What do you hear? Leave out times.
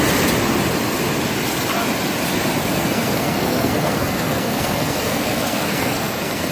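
Surf washing in over the sand in a steady rush, with wind noise on the microphone.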